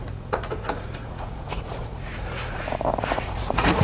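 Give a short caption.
Steel cargo enclosure divider being unlatched and folded down, giving scattered clicks and light knocks of metal parts.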